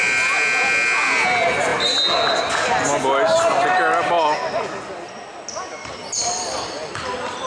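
A long shrill signal tone of about two seconds at the start, then shouting voices and a basketball dribbling on a hardwood gym floor.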